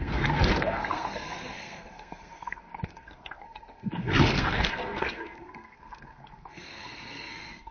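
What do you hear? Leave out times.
Underwater breathing of a scuba diver.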